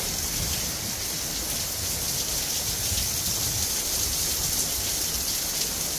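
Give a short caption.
Heavy wind-driven rain pouring steadily in a dense hiss, with strong gusts buffeting the microphone in low, shifting rumbles.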